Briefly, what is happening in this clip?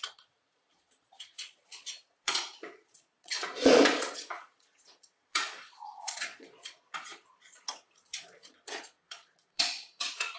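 A metal slotted ladle scraping and clinking against a metal kadai as crab masala is stirred. The strokes are short and irregular.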